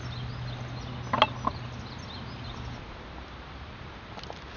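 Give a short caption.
A few sharp clinks and knocks of a small cast-iron rice pot and its lid being handled and set down on its metal windscreen stand over lit solid-fuel tablets.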